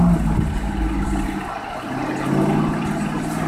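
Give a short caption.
Lifted truck's engine running as it churns through a flooded mud hole.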